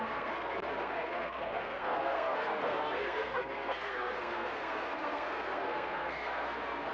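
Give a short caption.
A CB radio receiving distant stations: garbled, overlapping voices over static.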